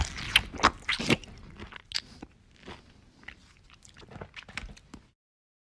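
Crisp bites and chewing of a ripe pink-fleshed guava. A quick run of crunches comes first and is the loudest, then sparser, quieter chewing stops about five seconds in.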